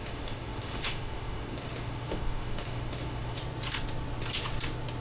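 Computer keyboard keys and mouse buttons clicking irregularly as faces are selected in a 3D modelling program, over a steady low hum.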